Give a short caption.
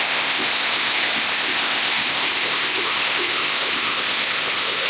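Waterfall cascading down shallow tiers of rough limestone rock, a steady rushing of water.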